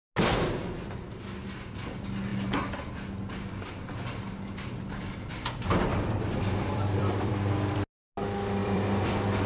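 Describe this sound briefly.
Knocks, clatter and scrapes of a metal display stand and cardboard potato bin being handled, over a steady low electrical hum.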